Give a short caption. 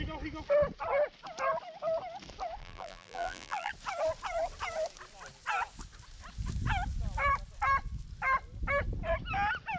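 A pack of beagles baying on a rabbit's trail, with many short, overlapping, high yelping bawls in quick succession throughout.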